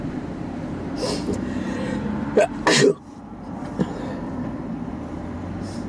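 Christ gantry car wash running its basic cycle: a steady machinery hum, broken about two and a half seconds in by two short, sharp bursts close together, the second the loudest, after which it runs a little quieter.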